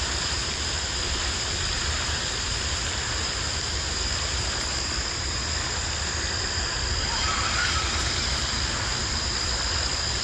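Steady insect chorus, an even high-pitched drone, over a low rumble.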